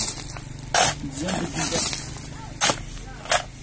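Long-handled shovel scraping and biting into dry, stony earth and gravel: several sharp scrapes about a second apart, the loudest near three seconds in.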